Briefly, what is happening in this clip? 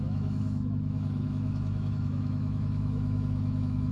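Audi R8's 5.2-litre V10 idling with a steady, deep exhaust note.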